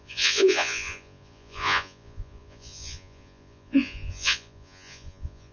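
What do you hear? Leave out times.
A person making short, breathy, hissing noises with the mouth, about half a dozen in a row.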